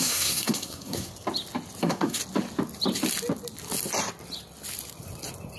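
Footsteps crunching over bark mulch and dry leaves: a string of irregular crunches and clicks that thins out near the end.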